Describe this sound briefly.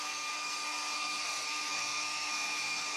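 An electric appliance motor running steadily, a whirring hiss with a constant high whine.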